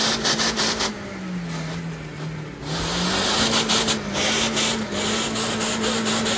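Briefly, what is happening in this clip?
Off-road 4x4's engine held at high, steady revs.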